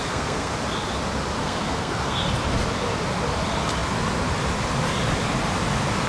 Kapela, Nova Gorica, Slovenija - Pridiga
Sermon.
Recorded with Sony PCM-M10